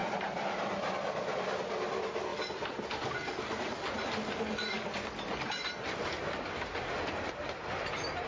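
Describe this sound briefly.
Narrow-gauge steam trains running past: a small steam locomotive working a train, with the chuff and hiss of steam.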